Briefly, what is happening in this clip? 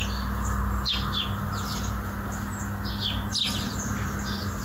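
Sparrows bathing in a shallow birdbath dish, their wings flicking and splashing water.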